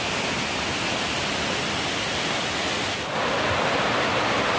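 Steady rushing of flowing water, an even hiss-like roar. About halfway through it shifts abruptly to a slightly louder, fuller rush with less hiss on top.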